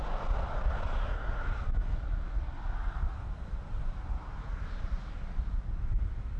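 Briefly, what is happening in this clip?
Twin CF34 turbofans of an Embraer 190 jet running as it taxis and turns away, a steady jet whine and rush that swells and fades. Heavy wind rumble on the microphone underneath.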